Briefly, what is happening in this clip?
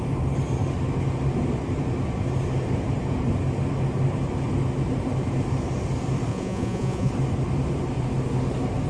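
Interior running sound of a Tokyo Metro 7000 series train with a Hitachi IGBT-VVVF traction inverter: a steady rumble of wheels on rail.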